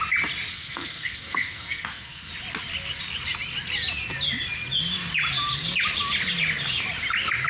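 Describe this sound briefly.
Several songbirds singing in a dawn chorus: overlapping chirps and fast, rattling trills of repeated notes.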